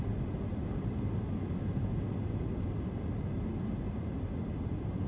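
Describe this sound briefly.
Steady road noise heard from inside a moving car: engine and tyre rumble on a wet road.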